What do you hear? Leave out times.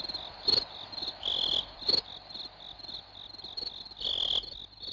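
Crickets chirping.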